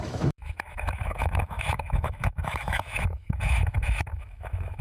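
Rapid, irregular knocks and rattles on a fishing boat, picked up by a camera mounted on the boat's side, over a low rumble. About half a second in, wind noise on the microphone stops abruptly.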